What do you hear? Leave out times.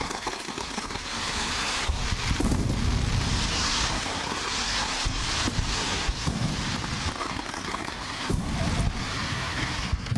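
A rapid barrage of aerial firework shells bursting.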